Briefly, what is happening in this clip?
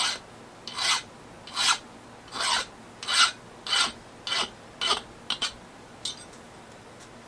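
Flat hand file scraping across the milled edge of a steel magnetic-chuck block, taking the edge off.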